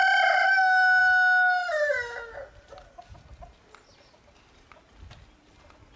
Yangshuo area, cock, recorded by VJ Rhaps